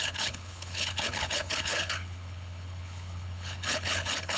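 Braided steel wire survival saw drawn quickly back and forth through a thin sapling trunk, a rasping stroke about five times a second. There are two runs of strokes, with a pause of about a second and a half between them.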